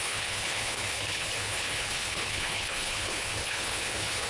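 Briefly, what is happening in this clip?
Chicken pieces, chunky potatoes and onion frying in oil in a non-stick pan, a steady sizzle, with a few light taps of a wooden spoon as the spices are worked in.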